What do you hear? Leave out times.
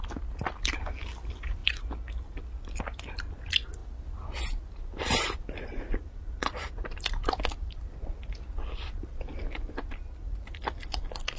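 Close-miked biting and chewing of a soft glazed bread bun: irregular wet mouth clicks and short crunches, with no pause.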